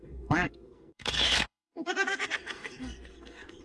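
A group of people's voices: a short loud exclamation, a brief sharp burst of noise about a second later, then several people chattering and laughing together.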